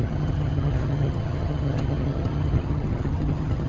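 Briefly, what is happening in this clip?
Steady low rumble of a boat's motor running on a fast river, mixed with wind on the microphone.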